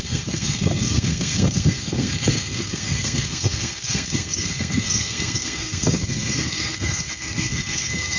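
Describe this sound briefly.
Stick welding arc crackling and sizzling steadily as an electrode is run along a steel truck step.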